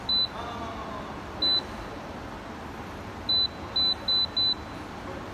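Nutricook NC-SP204 air fryer's touch control panel beeping as its buttons are pressed to set the time and temperature. There are about seven short, high beeps, one per press: two spaced out at first, then a quick run of four about two-thirds of the way in, and one more at the end.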